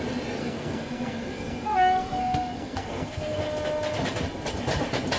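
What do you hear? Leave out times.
Passenger express train running, heard from an open coach doorway: steady rolling rumble of the wheels on the rails with a constant hum and rushing air.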